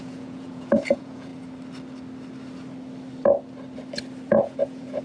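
Sharp wooden knocks on a tabletop as a wooden stick is rolled up inside a cotton t-shirt: three louder knocks, about a second, three and four and a half seconds in, with a few lighter taps after the last. A faint steady hum runs underneath.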